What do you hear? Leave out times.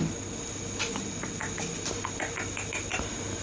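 A Bengal cat's claws catching and scratching on the rope-wrapped posts of a cat tree as it climbs and paws, heard as irregular clicks and taps with a few soft thumps.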